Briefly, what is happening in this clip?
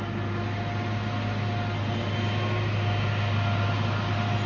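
Claas Jaguar 970 forage harvester running under load while chopping whole-crop triticale: a steady heavy hum with a steady whine above it. The tractor and trailer running alongside add to the sound.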